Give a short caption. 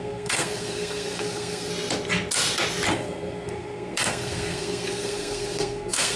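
Hook-type toroid coil winder running through its winding cycle, pulling 25 AWG magnet wire through a small toroid core one turn at a time.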